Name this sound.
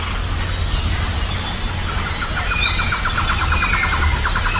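birds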